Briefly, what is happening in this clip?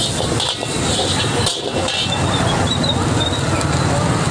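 Open gas wok burner running under a black wok as shredded vegetables sizzle, with a metal ladle scraping and knocking against the wok.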